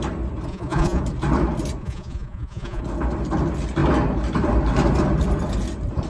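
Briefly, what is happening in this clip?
Corrugated metal roll-up storage-unit door being opened: a couple of short metal clanks.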